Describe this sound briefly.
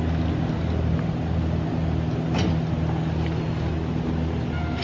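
Wake surf boat's inboard engine running steadily with a low hum as it passes on the river, with a few sharp knocks.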